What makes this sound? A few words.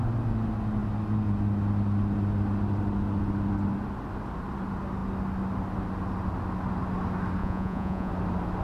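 engine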